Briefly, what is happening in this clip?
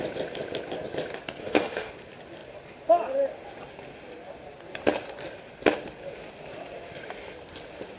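Paintball markers firing across the field: five single sharp pops at uneven intervals.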